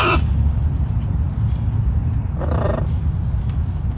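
Macaw giving a loud, harsh call lasting under half a second as the two birds beak at each other, followed by a second, quieter call about two and a half seconds in.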